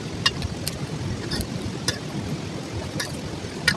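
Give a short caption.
Small wood fire of sticks crackling.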